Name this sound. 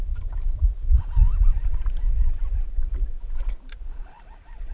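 wind noise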